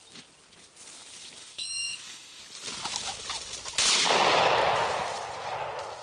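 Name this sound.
shotgun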